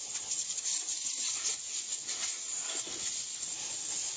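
A steady high hiss, with rustling and light handling noises from a bundle of electrical cords being gathered and strapped by hand.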